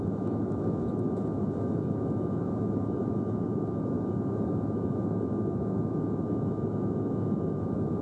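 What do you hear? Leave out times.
Cabin noise in a Bombardier CRJ900 regional jet in the climb: a steady roar of airflow and its rear-mounted GE CF34 turbofan engines, with a thin steady whine riding on top.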